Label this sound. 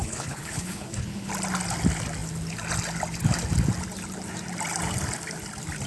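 swimming splashes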